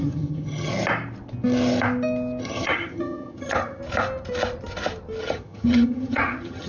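Kitchen knife julienning fresh ginger on a wooden cutting board: sharp single chops onto the board, about one a second, with lighter cuts between.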